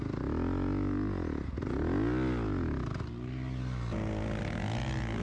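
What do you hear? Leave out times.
Dirt bike engine being ridden hard across sand dunes, its pitch rising and falling again and again as the throttle is opened and closed.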